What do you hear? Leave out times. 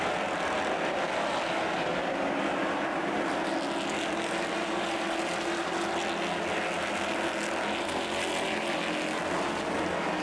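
A pack of late model stock cars racing on a short oval, many V8 engines running at once in a loud, steady blend.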